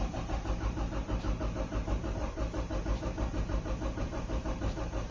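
Honda H22 four-cylinder engine cranked over on the starter without firing, priming it after a cylinder head swap. It makes an even, quick pulsing from the compression strokes and does not catch.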